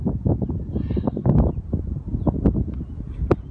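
Wind buffeting the microphone: a steady low rumble with scattered knocks and a sharp click near the end.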